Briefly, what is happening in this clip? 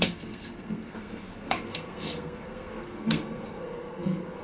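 Kitchen knife cutting soft boiled taro root on a stainless steel plate.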